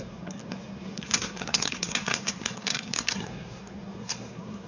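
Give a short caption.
Plastic snack packet crinkling as it is handled, in two bouts of rustling.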